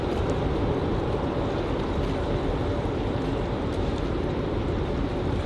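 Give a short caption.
Steady low rumble of a boat's engine mixed with wind and water noise, with a faint even hum running through it.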